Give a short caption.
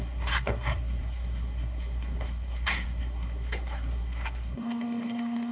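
A metal knife scraping and tapping as basil pesto is spread on toast in a frying pan, small scrapes and clicks over a low steady hum.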